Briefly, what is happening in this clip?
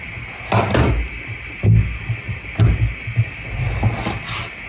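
Kitchen prep: a kitchen knife chopping vegetables on a wooden cutting board in sharp, uneven knocks, with a metal spoon scraping and clinking in an enamel pot and sliced onion scraped off the board into a frying pan. A faint steady hiss runs underneath.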